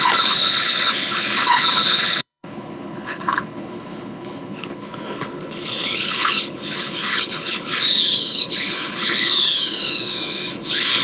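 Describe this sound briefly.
Small RC servo whining steadily as it turns a wooden firecracker-dispenser drum.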